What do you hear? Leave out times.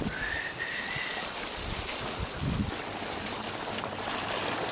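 Small waves lapping and washing against the rocks at the water's edge, a steady watery rush.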